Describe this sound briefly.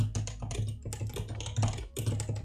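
Typing on a computer keyboard.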